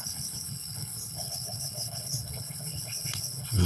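Steady chirping of crickets in a rapid even pulse, joined about a second in by a lower, evenly pulsed insect trill. Near the end comes a sharp click and then a short, louder low thump.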